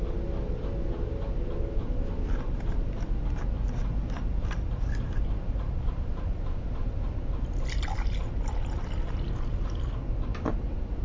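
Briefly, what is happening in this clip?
Liquid being poured and dripping, with scattered small clicks and knocks as a glass and mug are handled, over a steady low rumble.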